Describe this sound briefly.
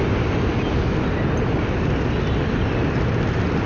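Steady, deep rushing of water pouring through a large dam spillway into churning, foamy tailwater.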